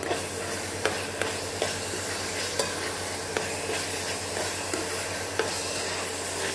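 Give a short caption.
A metal spoon stirring and scraping thick radish halwa in an aluminium kadai, with irregular sharp clicks as it knocks the pan. The mixture sizzles steadily in the pan as it is stirred and cooked down until it turns thick.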